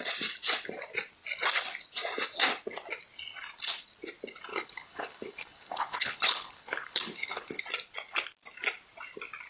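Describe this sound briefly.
Close-miked eating sounds.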